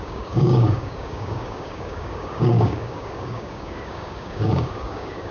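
Lion roaring in its grunting phase: three deep grunts about two seconds apart, the last one weaker.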